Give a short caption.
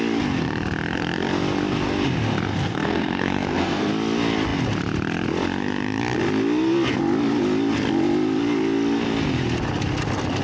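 Yamaha YZ450F's 450 cc single-cylinder four-stroke engine being ridden hard, revving up and falling back again and again as the throttle is opened and shut.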